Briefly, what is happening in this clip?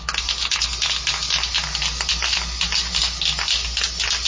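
Aerosol spray paint can hissing in many rapid short bursts.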